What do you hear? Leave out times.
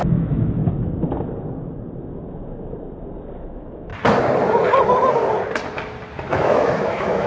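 Skateboard riding a mini ramp.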